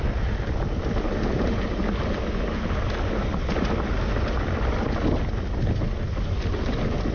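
Mountain bike rolling fast down a dirt trail: a steady roar of wind on the microphone and tyres on the ground, with scattered small rattles and knocks from the bike.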